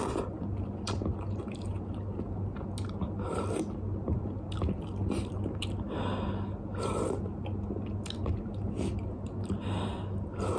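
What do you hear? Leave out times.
A man chewing and eating instant noodles and bread.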